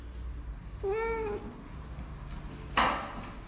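A domestic cat meows once, a short arched call about half a second in, while it is being held and handled. About two and a half seconds in comes a brief sudden noise, the loudest sound here, fading within half a second.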